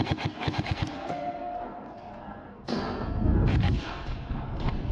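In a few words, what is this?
airsoft gun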